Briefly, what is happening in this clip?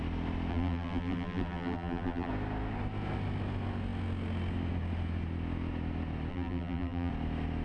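Motorcycle engine under way on a winding road, its pitch climbing as the rider accelerates and dropping as he shifts or eases off, several times over.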